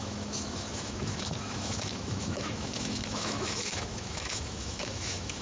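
Scattered clicks and rustles of movement and handling at a podium microphone, over a faint steady low hum through the first few seconds.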